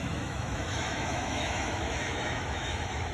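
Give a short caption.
Steady jet-engine rush of an Airbus A330 twin-jet moving along the runway.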